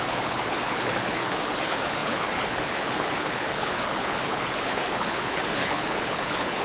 Soundscapes > Nature
Gentle rain turns to moderately heavy rain in the evening, before becoming gentle again. Crickets and other insects can be heard. While this is a somewhat rural area, human sounds are possible as well.